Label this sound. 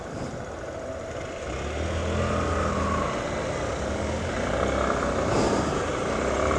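motorcycle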